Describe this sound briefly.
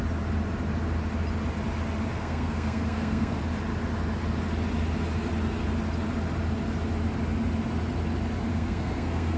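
A road vehicle's engine drone and road noise heard from inside the cab while cruising.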